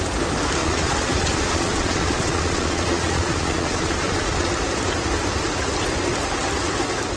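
Thunderstorm downpour: rain pouring down in a steady hiss of water that fades out near the end.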